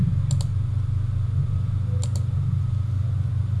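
A few sharp computer mouse clicks, a pair about half a second in and another a little past two seconds, over a steady low hum.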